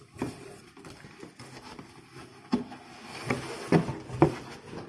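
Cardboard being handled: a shipping box's flaps folded back and the boxed toy slid up out of it, rustling and scraping with a few sharp knocks, the loudest about four and four and a half seconds in.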